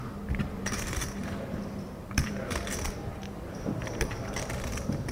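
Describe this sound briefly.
Poker chips clicking faintly and irregularly as they are handled at the table, over quiet room tone with a low steady hum.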